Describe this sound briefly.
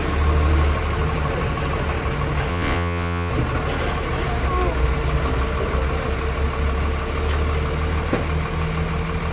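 Dump truck engine idling steadily close by: a continuous low rumble with a faint steady hum over it.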